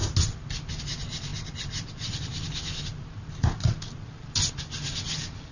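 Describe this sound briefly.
A stiff paintbrush dry-brushing paint over a raised, textured stencil surface on a wooden board.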